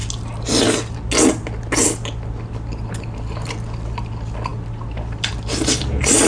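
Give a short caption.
Close-up mouth sounds of someone slurping and chewing saucy tteokbokki noodles. The sounds come as short bursts.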